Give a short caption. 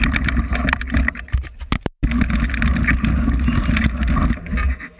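Wind rumbling on the camera microphone while a mountain bike moves over a rocky trail, with many small rattling clicks.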